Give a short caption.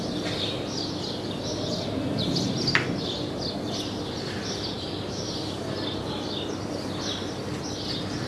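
A few light, sharp clinks and taps of a small spoon against a ceramic bowl and of small scoops on a wooden spice tray while a marinade is mixed, spread out over a steady low hum.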